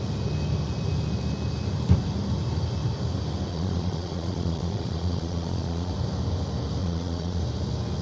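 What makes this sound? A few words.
background rumble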